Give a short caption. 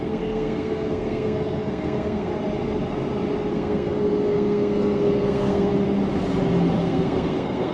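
Class 158 diesel multiple unit heard from inside the carriage as it slows for a station stop.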